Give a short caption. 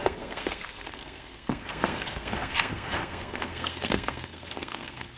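Gloved hands crushing and crumbling chunks of orange reformed gym chalk into powder: continuous irregular soft crunching and crackling, with a few sharper crunches as larger pieces break.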